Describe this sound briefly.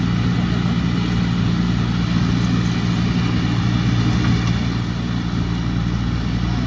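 JCB backhoe loader's diesel engine running steadily under load while the machine pushes and spreads gravel with its front bucket.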